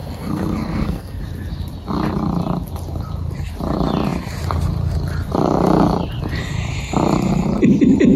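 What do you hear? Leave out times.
Domestic tabby cat purring close to the microphone.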